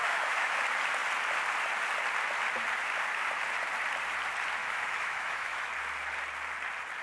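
Audience applauding, steady at first and tailing off near the end.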